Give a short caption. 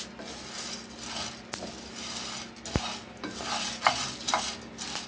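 Roasting coffee beans being stirred with a wooden spatula in a dry pan: irregular scraping and rattling of the beans against the pan in short strokes with pauses between. The beans are kept moving so they roast evenly and don't burn.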